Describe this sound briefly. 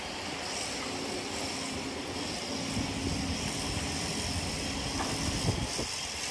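Diesel engines of excavators and dump trucks running steadily at work.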